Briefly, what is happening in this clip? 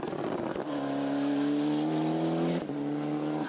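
Race car engines at full throttle: a car rushes past.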